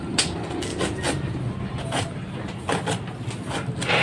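Knife and hands working an unripe soursop: a few scattered short scrapes and clicks, over a low steady hum.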